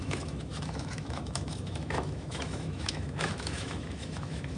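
Light rustling and scattered small clicks of banknotes and a clear plastic binder pocket being handled, with a few sharper ticks near the middle, over a faint low hum.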